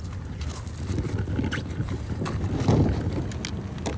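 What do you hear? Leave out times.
Footsteps in foam clogs crunching irregularly on loose river gravel, with wind buffeting the microphone in a low rumble.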